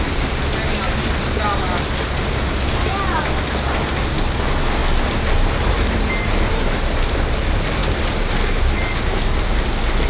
Aly., Ln., Sec., Xinyi Rd., Da’an Dist. - Thunderstorm
Thunderstorm, Traffic Sound
Da’an District, Taipei City, Taiwan